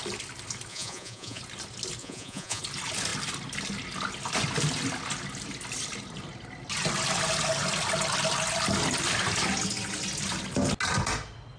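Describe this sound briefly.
Kitchen tap water running into a stainless steel sink and bowl as leaf lettuce is rinsed by hand.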